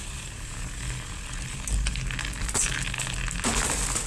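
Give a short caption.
Mountain bike tyres crunching and crackling over snow, picked up by a camera mounted on the bike.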